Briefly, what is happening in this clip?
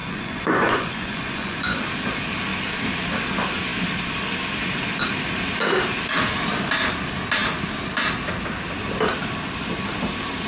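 Stainless steel ladle and spoons clinking and knocking against a stainless saucepan as seasonings are measured in, in irregular clusters, over a steady hiss from a gas burner heating the pan.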